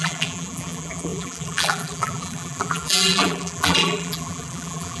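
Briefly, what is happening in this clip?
Metal spatula stirring a wok of chicken in coconut-milk sauce: soft wet stirring with a few light scrapes and knocks of the spatula against the wok.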